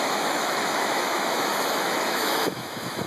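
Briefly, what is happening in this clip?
Steady rush of a river's rapids.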